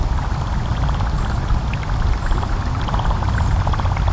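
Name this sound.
water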